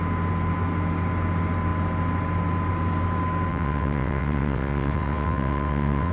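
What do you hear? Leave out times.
Hitachi ZX200 hydraulic excavator running steadily: a low diesel drone with a steady high-pitched whine over it as the machine works its boom.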